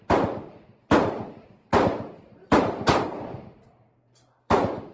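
Omni Maxx AR-15 pistol firing six semi-automatic shots at an uneven pace of roughly one a second, two of them in quick succession. Each shot trails off in a long echo.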